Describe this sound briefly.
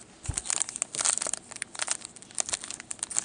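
Plastic wrapper of a hockey card pack being crinkled and torn open by hand.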